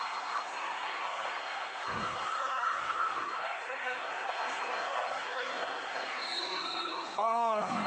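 Game sound in a wheelchair basketball hall: crowd and player voices with a basketball bouncing on the hardwood. A low thud comes about one and a half seconds in, and a sharp knock about seven seconds in is followed by a voice calling out.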